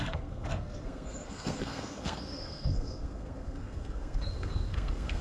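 Birds chirping briefly and faintly over a low steady outdoor background, with a few light clicks and taps.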